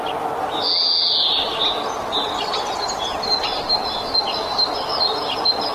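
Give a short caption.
Birdsong ambience.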